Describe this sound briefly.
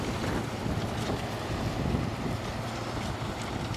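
Case IH tractor engines working steadily under load as they pull reversible ploughs through heavy soil, a continuous drone, with wind buffeting the microphone.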